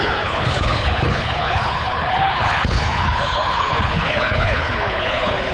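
Dodgeballs being thrown and thudding and bouncing on a hardwood gym floor, many scattered hits, under the shouts and chatter of players in a large gym hall.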